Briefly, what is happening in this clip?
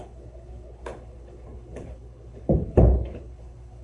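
Light footsteps and small knocks.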